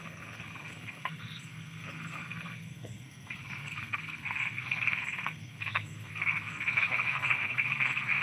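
Chorus of many frogs croaking at night, a dense pulsing trill that swells louder about three seconds in and again a few seconds later. A faint high tick repeats at even spacing, a little more than once a second.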